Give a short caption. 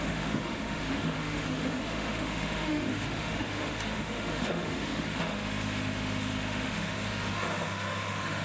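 Kubota B2410 compact tractor's three-cylinder diesel engine running steadily while the front loader is raised and the tractor drives off.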